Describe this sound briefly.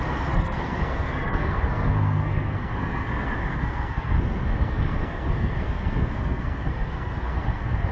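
Motor scooter riding in city traffic, heard from a helmet camera, with wind rushing over the microphone.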